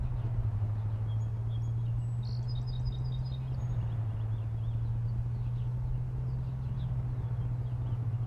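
An engine idling steadily with a low hum. Birds chirp above it, with a short trill about two and a half seconds in.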